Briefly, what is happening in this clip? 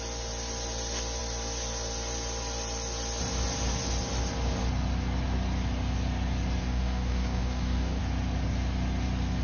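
Wire-feed welder arc hissing and crackling as a bead is run on the steel grill barrel.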